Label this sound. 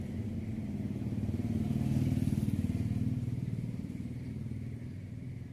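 engine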